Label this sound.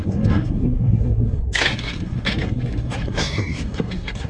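footsteps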